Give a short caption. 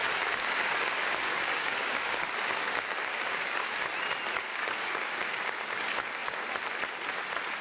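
Dense audience applause: many hands clapping at once. It starts abruptly and holds an even level.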